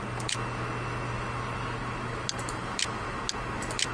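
Computer mouse clicking: about six single, sharp clicks at uneven spacing, over a low steady hum.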